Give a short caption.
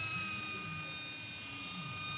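Electric rotary polisher running steadily with a high whine as its pad works wet polishing compound over wiper-scratched windshield glass; the pitch wavers slightly as the load on the pad changes.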